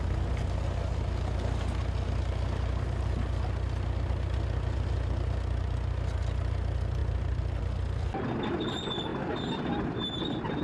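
Tractor engine running steadily as it pulls a plough through the soil. About eight seconds in this gives way to a crawler tractor moving, its running gear clattering with a repeated high squeak.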